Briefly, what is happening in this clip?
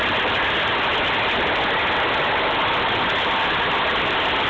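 SKOT (OT-64) wheeled armoured personnel carrier's Tatra V8 diesel running steadily under way, terribly loud, heard from the outside of the hull.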